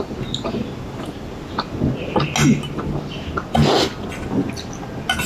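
Close mouth sounds of a person chewing a mouthful of rice with lips closed: soft wet clicks and smacks. There is a louder sharp click a little before the middle, a short noisy burst about three and a half seconds in, and another near the end.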